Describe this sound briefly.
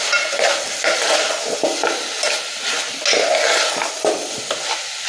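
Metal spoon stirring and scraping chunks of beef in an aluminium pot, in irregular strokes over a steady sizzle. Sharp clinks of the spoon against the pot come now and then.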